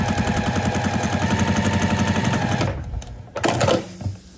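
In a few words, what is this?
sewing machine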